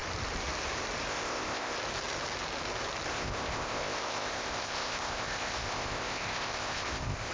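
A steady rushing hiss of storm wind, rain and surf, with wind buffeting the microphone near the end.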